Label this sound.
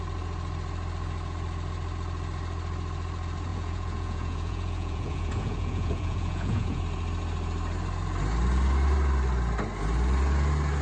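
garbage truck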